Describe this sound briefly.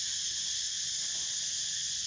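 Steady, high-pitched chorus of insects droning without a break.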